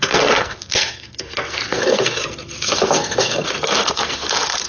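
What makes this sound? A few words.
styrofoam cutting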